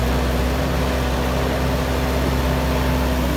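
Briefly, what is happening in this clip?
CAT hydraulic excavator's diesel engine running steadily, its pitch stepping up and down with hydraulic load as it digs and swings.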